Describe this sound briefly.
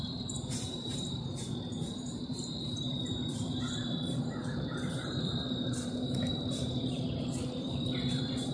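Crickets chirping steadily in a high, continuous pulsing chorus.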